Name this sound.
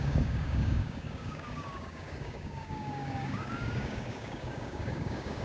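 fire engine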